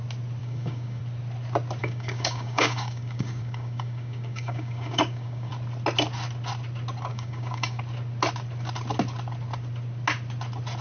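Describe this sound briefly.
Parts of a small tabletop fountain being handled and set down.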